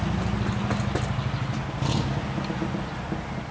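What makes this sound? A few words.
outdoor ambience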